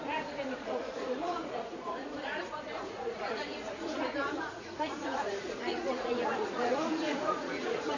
Ploshcha Pryvokzalʹna, Slavutych, Kyivska oblast, Ukrajina - Saturday morning walk around the local fresh produce market